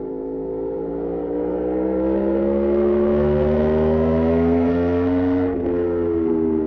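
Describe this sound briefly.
Aprilia Tuono V4 Factory V4 engine through an Arrow GP2 exhaust with the dB killer removed and the catalyst deleted, running hard.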